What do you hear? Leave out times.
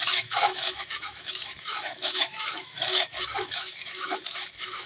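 Wooden spatula stirring and scraping around a metal kadai of boiling sugar-and-water syrup, a fast, irregular run of scrapes and taps against the pan while the sugar melts.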